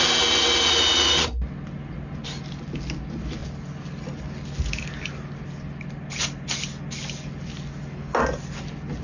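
Mini lathe running, drilling a 14 mm hole in a steel block, with a steady whine; it cuts off abruptly about one and a half seconds in. A low steady hum follows, with a few light scrapes and clicks as the hole is hand-tapped with a tap wrench, and one sharp knock near the end that is the loudest sound.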